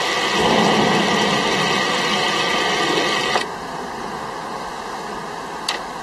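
Autofocus motor of a Tamron 90mm F2.8 Di macro lens whirring for about three seconds, starting about half a second in, as it hunts for focus. Two short clicks follow near the end, over a steady hiss.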